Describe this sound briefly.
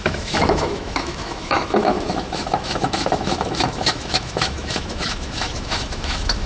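Plastic cartridge oil-filter housing being screwed back onto the engine by a gloved hand.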